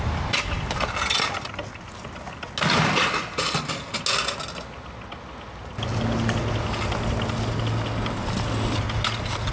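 Kick scooter wheels rolling over concrete, with several sharp clacks as the deck and wheels hit the ground on tricks and landings. From about halfway a steady low hum runs underneath.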